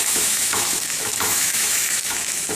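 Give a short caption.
Gram flour and ground spices frying in hot oil in a stainless steel pan, sizzling as a steel spoon stirs and scrapes against the pan, with scattered clicks of spoon on metal. The sizzle fades gradually as the besan roasts.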